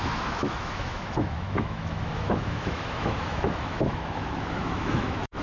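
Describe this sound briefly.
Steady rumble of road traffic.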